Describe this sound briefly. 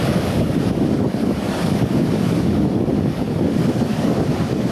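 Heavy storm surf breaking against and over a seawall: a continuous rush of churning seawater.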